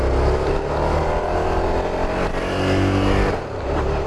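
Suzuki SV650S's V-twin engine pulling under throttle, its pitch rising steadily for about three and a half seconds, then dropping and running on lower.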